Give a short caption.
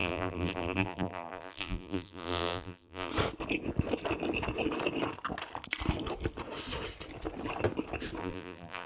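Close-miked eating.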